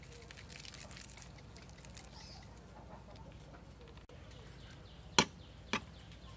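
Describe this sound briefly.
A metal fork clinking on a ceramic bowl.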